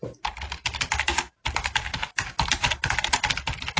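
Fast typing on a computer keyboard: a quick run of key clicks with a brief pause about one and a half seconds in.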